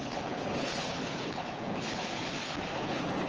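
Loud, steady forge-shop machinery noise around a hot-forging electric screw press, with a few light metallic knocks through it.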